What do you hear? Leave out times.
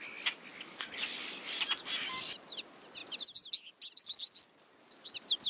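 Small songbirds, American goldfinches among them, chirping and twittering close by in quick runs of short high calls, with occasional wing flutters.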